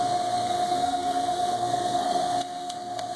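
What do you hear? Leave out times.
Koyo KC 300 needle bearing grinder running, a steady whine over a hiss of grinding and coolant.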